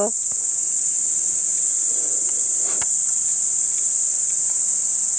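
Crickets chirping in the grass: a steady, high-pitched chorus that runs on without a break.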